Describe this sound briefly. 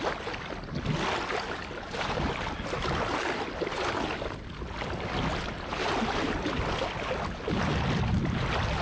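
Shallow water swishing and sloshing around the legs of someone wading across a sand flat.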